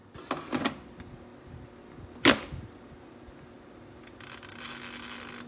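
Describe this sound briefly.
Scattered sharp clicks and clatter of small hard objects being handled, over a steady low hum.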